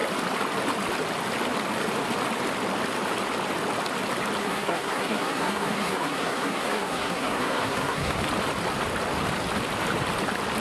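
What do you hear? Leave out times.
Small rocky river running low and clear, its water spilling over stones in a steady splashing flow.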